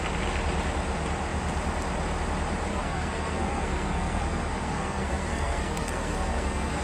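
Steady low rumble with an even wash of running noise from a Class 165 diesel multiple unit.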